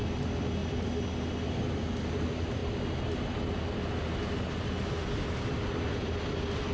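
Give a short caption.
Electric boat motor running at speed with a steady whine, over the rush of water and wind noise.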